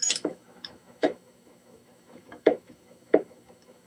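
A few light, separate clicks and taps, four or five over the stretch, from a spindle mount and its bolts being handled and fitted against the Shapeoko 4's HDZ Z-axis plate.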